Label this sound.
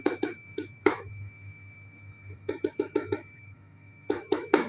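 scratching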